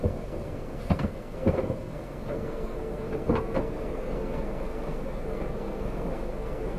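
Hino 500 dump truck's diesel engine idling, heard from inside the cab, with a handful of sharp clunks and knocks in the first half as the gear lever is worked.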